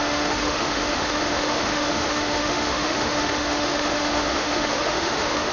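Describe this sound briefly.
Kia Mohave's engine idling steadily with the hood open, loud and even.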